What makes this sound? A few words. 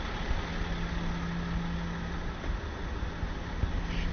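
dump truck engine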